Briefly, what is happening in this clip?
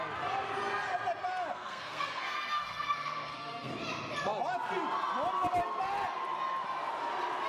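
A handball bouncing on the sports hall floor as players dribble, among many children's high-pitched shouts and cheers echoing around a large hall.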